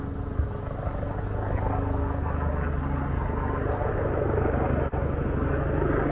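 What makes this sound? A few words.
engine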